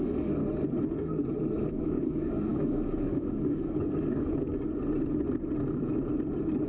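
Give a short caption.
Ultra4 race car's engine running steadily as the car drives a rough dirt trail, a loud continuous drone picked up by a camera mounted on the car's front.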